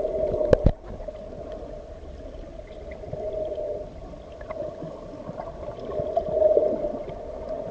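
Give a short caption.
Muffled underwater sound picked up by a submerged camera.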